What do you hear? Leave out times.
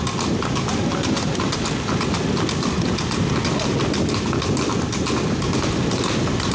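Marwari horses' hooves striking a paved road in a quick, steady rhythm of clip-clops as they trot and canter.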